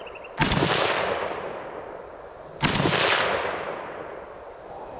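Two rifle shots from a Romanian SAR-2, an AK-74 pattern rifle in 5.45x39, about two seconds apart. Each is a sharp crack followed by a long fading echo.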